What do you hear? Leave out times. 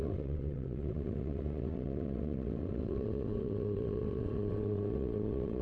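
Sport motorcycle engine running while being ridden, heard from the rider's seat with heavy wind rumble on the microphone.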